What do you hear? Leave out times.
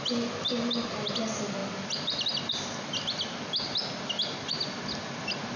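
Animal squeaks and chirps.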